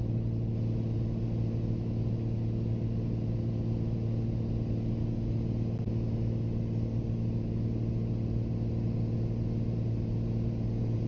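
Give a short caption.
Piper light aircraft's single piston engine and propeller running steadily in cruise, heard inside the cabin as an even drone that holds one pitch.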